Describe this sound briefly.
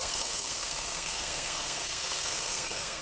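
Balsamic vinegar hitting a hot pan of browned green asparagus, hissing and sizzling as it boils off into steam.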